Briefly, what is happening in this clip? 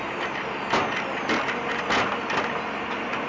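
Sawmill carriage and head rig running steadily.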